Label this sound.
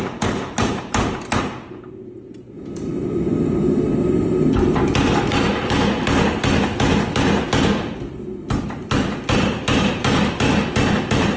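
power hammer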